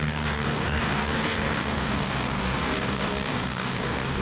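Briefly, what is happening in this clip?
A pack of racing quad ATVs running hard together just after the race start, their engines blending into a steady loud drone.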